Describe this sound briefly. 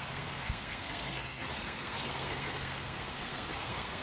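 A bird calling over and over.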